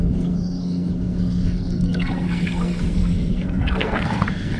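Shallow water splashing and trickling around a hand held in the water, starting about two seconds in, over a steady low hum.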